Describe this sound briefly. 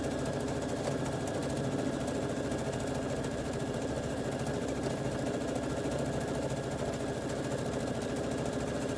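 Electric sewing machine running continuously at a steady speed, stitching through water-soluble film.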